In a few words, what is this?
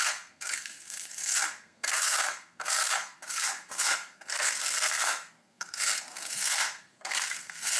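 trowel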